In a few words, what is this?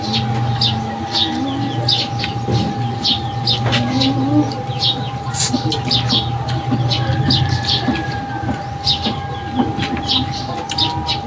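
bird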